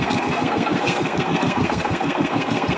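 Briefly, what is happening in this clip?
Small engine of a motorized outrigger fishing boat running steadily, with a fast, even chugging.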